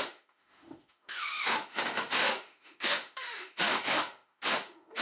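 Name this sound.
cordless drill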